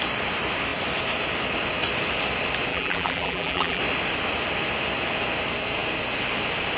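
Steady hiss of background recording noise, with a few faint ticks about one and a half to three and a half seconds in.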